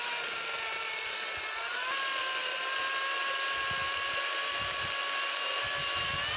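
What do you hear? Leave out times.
Electric chainsaw running as it cuts overhead branches.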